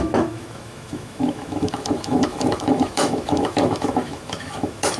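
A metal spoon stirring wet powdered gelatin in a small glass bowl, scraping and clinking against the glass. One sharp knock comes about a third of half a second in, then a quick, irregular run of light clinks and scrapes.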